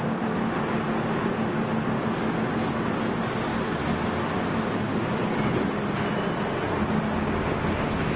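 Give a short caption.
R32 subway train pulling out of an elevated station.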